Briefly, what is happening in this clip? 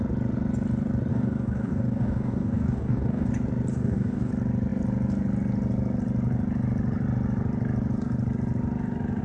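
Riding lawn mower engine running steadily as the mower is driven through shallow creek water.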